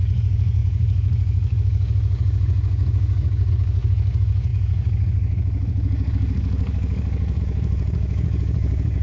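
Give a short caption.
1996 Yamaha TRX850's five-valve DOHC parallel-twin engine idling steadily.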